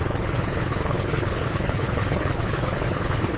Sound effects > Other mechanisms, engines, machines
250801 194021 PH Ferry boat engine
Ferryboat engine. Recorded between Calapan city and Batangas city (Philippines), in August 2025, with a Zoom H5studio (built-in XY microphones).
ambience, atmosphere, boat, container-ship, diesel, engine, ferry, ferryboat, field-recording, loud, machine, machinery, mechanism, motor, motorboat, noise, noisy, Philippines, seaman, seamen, ship, tanker